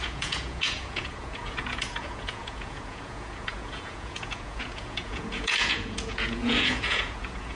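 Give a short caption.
Irregular small clicks and taps of fingers working inside an opened ThinkPad T430's plastic chassis, pressing cables into their routing and handling small parts.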